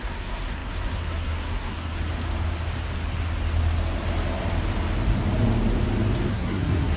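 Steady rain falling, an even hiss of drops with a low rumble underneath.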